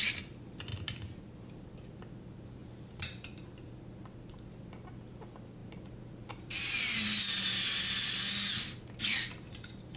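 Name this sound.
electric screwdriver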